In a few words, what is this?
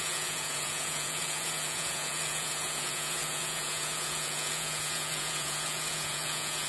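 jigsaw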